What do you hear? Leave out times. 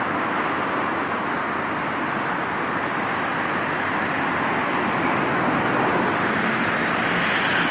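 Road traffic noise.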